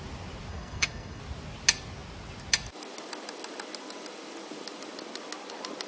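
Foot-pumped wheel dolly clicking as its pedal is worked around a car's tire, squeezing in on the wheel to lift it: three sharp clicks about a second apart, then an even run of about four clicks a second.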